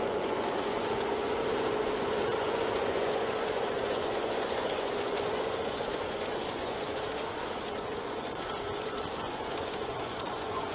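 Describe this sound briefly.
Large-scale garden-railway model train running on outdoor track. The motor and gears whine steadily and the wheels rattle over the rails.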